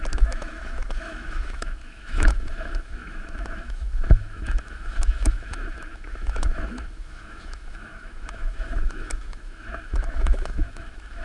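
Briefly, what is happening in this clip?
Skis scraping and chattering over chopped-up, tracked snow on a downhill run, with wind rumbling on a helmet-mounted microphone. Irregular thumps come as the skis ride over bumps.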